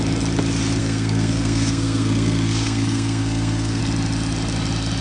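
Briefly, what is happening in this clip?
Steady low engine hum, like an engine idling at a constant speed, unchanging throughout.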